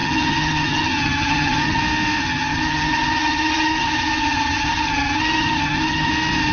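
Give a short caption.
GEPRC CineLog35 cinewhoop FPV drone's motors and propellers whining steadily, heard close up from the camera on board.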